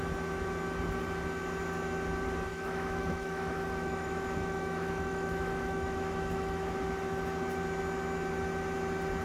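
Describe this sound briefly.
Mazak Quick Turn Nexus 250-II CNC lathe running with a steady hum made of several held tones. The hum stays unchanged as the tailstock travels toward the chuck and back.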